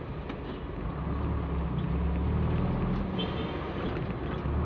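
Diesel vehicle's engine and road noise heard from inside the cab while driving, a steady low rumble.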